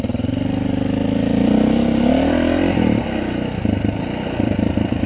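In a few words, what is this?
dirt bike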